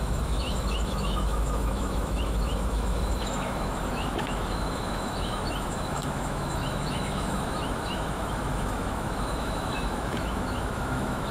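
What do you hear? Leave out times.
Outdoor ambience: small birds chirping in short repeated calls over a steady rushing hiss.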